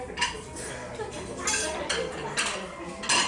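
Plates and cutlery clinking on a dinner table, a few sharp clinks with the loudest near the end, over a low murmur of voices.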